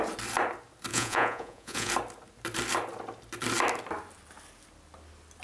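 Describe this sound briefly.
A wide-bladed cleaver slicing scallions on a wooden cutting board.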